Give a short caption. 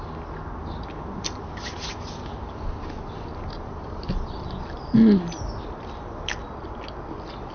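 Close-up chewing of a crusty baguette sandwich, with a few sharp mouth clicks scattered through.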